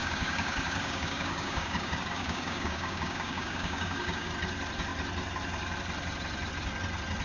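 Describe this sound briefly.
1929 Ford AA truck's four-cylinder flathead engine idling steadily, with an even low pulse.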